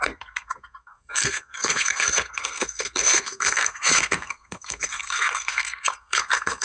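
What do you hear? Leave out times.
Hands pulling, stretching and folding a sticky slime, making irregular wet clicks and crackles.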